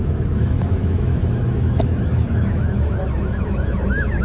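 Ambulance siren sounding a rapid rising-and-falling yelp, about three cycles a second, coming in about halfway through and growing louder, heard from inside a bus over the bus's steady low engine rumble.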